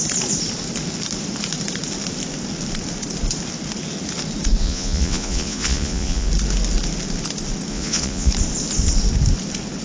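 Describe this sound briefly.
Rain pattering and dripping on leaves and gravel, with scattered sharp drip ticks.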